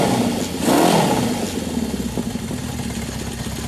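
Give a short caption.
Honda CB750 inline-four through custom side pipes, idling steadily.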